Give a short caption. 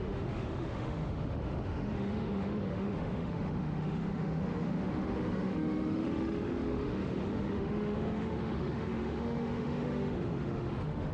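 In-car sound of a 602 Sportsman dirt modified's GM 602 crate small-block V8 racing.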